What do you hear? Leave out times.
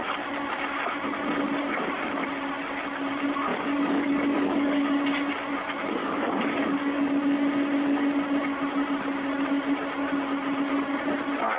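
Open space-to-ground radio channel with no one talking: a steady, muffled hiss and crackle, with a low hum that cuts in and out several times.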